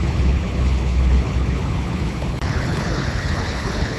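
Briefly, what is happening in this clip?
River water rushing in a steady hiss.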